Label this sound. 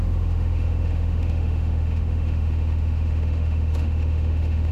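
car engine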